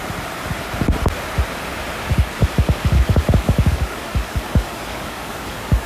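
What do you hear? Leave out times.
Wind buffeting the microphone in irregular low thumps and rumbles. There are a few sharp knocks.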